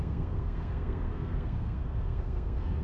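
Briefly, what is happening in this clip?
Motorbike engine running on the move through town traffic, its pitch rising and falling with speed over a steady low rumble of road noise.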